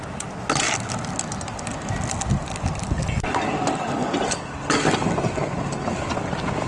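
Stunt scooter landing tricks on concrete: sharp clacks of the deck and wheels hitting the ground, the loudest about half a second in and two more about three and a half and five seconds in, with smaller clicks and the rumble of hard wheels rolling between.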